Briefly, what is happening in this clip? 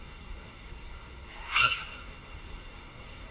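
Tawny owl calls: four short calls that each sweep up in pitch.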